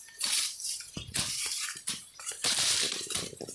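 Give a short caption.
Dry grass and stems rustling and crackling, with many irregular sharp snaps as grass is cut low to the ground with a knife.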